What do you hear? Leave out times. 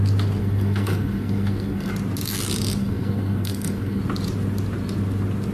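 Light clicks and handling noise of a tie being wrapped by hand around a charger cable and vacuum hoses.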